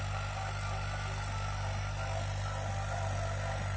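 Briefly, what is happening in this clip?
New Holland 3600 tractor's diesel engine running steadily with a low hum as it pulls a rotavator through the soil.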